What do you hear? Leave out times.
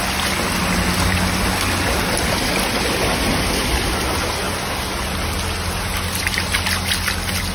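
Shallow creek water running and trickling steadily over rock.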